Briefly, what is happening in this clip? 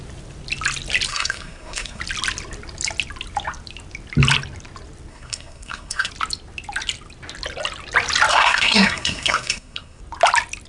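Bathwater dripping and lightly splashing in a filled bathtub as wet hands move in and out of the water, in irregular small splashes with a few louder ones.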